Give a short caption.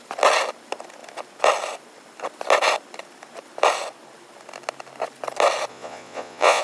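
Hand-embroidery needle piercing fabric stretched taut in an embroidery hoop and black thread being drawn through.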